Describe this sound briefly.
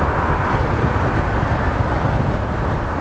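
Jet engine noise from an Airbus A320-232's IAE V2500 turbofans at takeoff thrust as the airliner rolls away down the runway. It is a steady low rumble with a rushing hiss above it, and the hiss fades gradually as the aircraft draws away.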